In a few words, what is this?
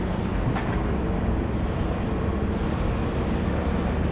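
traffic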